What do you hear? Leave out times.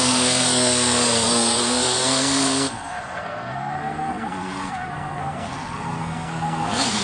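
Drift cars sliding on track, their engines revving up and down again and again as the throttle is worked, with tyres squealing and skidding over the top.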